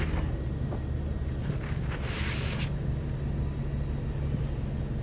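Diesel engines of double-decker buses in street traffic, a steady low rumble throughout. A short burst of hiss comes about two seconds in.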